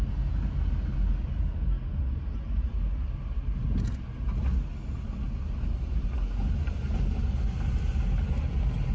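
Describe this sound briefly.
Car road noise heard from inside a moving car: a steady low rumble from the engine and tyres, with a few brief knocks.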